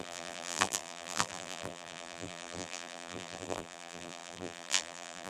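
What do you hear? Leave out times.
Boat engine idling in a steady hum, with several sharp knocks scattered through it as a freshly caught fish is lifted aboard and handled.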